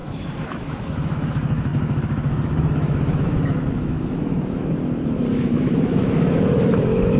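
Motorcycle engine running with a steady hum, then engine pitch rising and wavering over the second half as a bike revs up, loudest near the end.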